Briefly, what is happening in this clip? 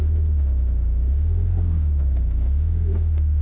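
Jeep engine running low and steady at crawling speed over a rough dirt trail, heard from inside the cab, with scattered knocks and rattles from the body and suspension.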